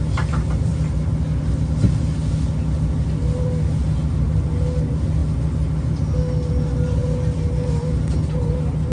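Steady low rumble of a KTR8000-series diesel railcar idling at a standstill, heard from inside the passenger cabin. A faint whine comes and goes over it, and there are a few light clicks.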